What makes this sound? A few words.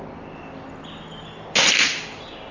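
air rifle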